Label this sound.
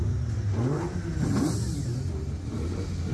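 car engine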